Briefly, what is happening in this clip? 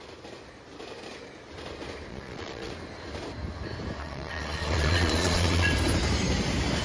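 Passenger train cars rolling past close by, steel wheels clicking over the rail joints over a steady rumble.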